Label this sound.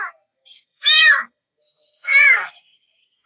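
cat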